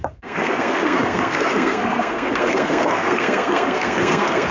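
Steady rushing of a shallow river flowing through a slot canyon, starting about half a second in after a brief click.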